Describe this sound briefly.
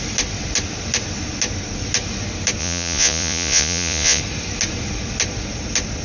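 Machinery running steadily in a tower crane's cab.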